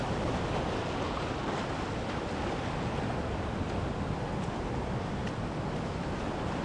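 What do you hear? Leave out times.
Ocean surf washing over a rocky shore platform: a steady, even rush of water with no distinct breaks, with some wind on the microphone.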